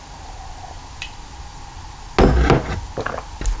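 A few sharp knocks and clicks: a faint click about a second in, then two strong knocks in quick succession about halfway through, followed by two fainter clicks.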